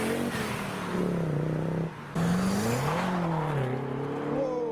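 Audi Quattro's five-cylinder engine pulling away, its revs rising and then dropping at a gear change. About two seconds in it cuts to another car accelerating away, its engine note rising and falling through the gears.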